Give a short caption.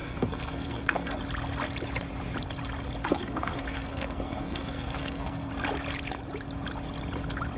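Water lapping and splashing around a fishing kayak on the sea, with scattered knocks and clicks.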